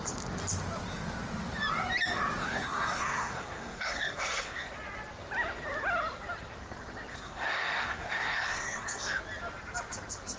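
Wild birds calling: a mix of short chirps and whistled notes, two longer harsh calls about eight seconds in, and a quick run of high ticks near the end.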